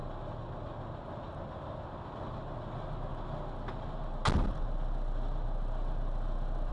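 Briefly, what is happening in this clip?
Scania 142M's turbocharged, intercooled V8 diesel idling steadily, still cold after nearly two weeks standing.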